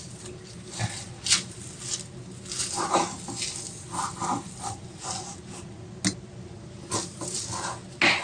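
Silicone spatula spreading thick chocolate cream over a sponge cake layer: soft scraping and smearing with light taps, and a louder scrape near the end.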